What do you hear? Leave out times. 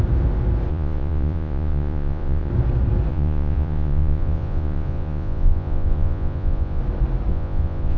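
Semi truck's diesel engine running at low speed from inside the cab, a steady low rumble with tyre noise on wet pavement.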